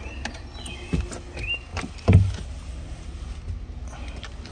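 Handling knocks and clicks over a low steady rumble, with one heavy thump about two seconds in and a short burst of hiss near the end.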